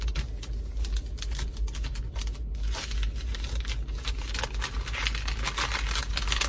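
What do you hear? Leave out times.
Clear plastic bag crinkling and crackling as it is handled.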